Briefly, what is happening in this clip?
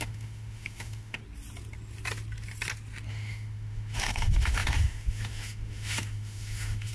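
Rustling and scattered light clicks close to the microphone.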